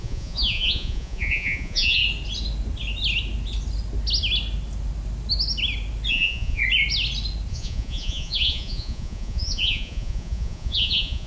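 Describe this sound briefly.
Songbirds chirping and singing, many short high notes in quick succession, over a low steady background noise.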